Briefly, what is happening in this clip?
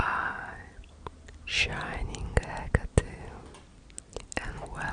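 Close-miked whispering, broken by many short, sharp clicks.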